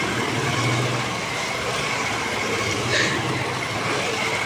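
Small electric RC monster truck driving on concrete: a faint, steady high motor whine over rolling tyre noise, with one brief sharp sound about three seconds in.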